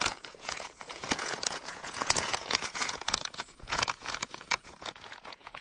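Plastic soft-bait lure packet crinkling in the hands as it is handled and opened, a dense run of irregular crackles.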